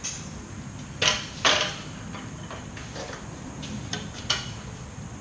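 Metal clanks and knocks from a 4x6 bandsaw and its steel stand being handled, loudest a little over a second in, followed by a few lighter ticks, over a steady low hum.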